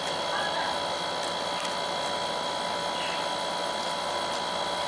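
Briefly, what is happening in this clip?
Steady background hum and hiss with a few faint, short clicks.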